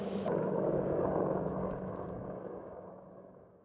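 Outdoor field noise: a steady low hum under a noisy rush, fading out over the last second or so.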